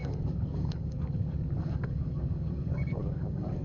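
Boat's motor running with a steady low hum, with a few faint ticks and two short high beeps, near the start and about three seconds in.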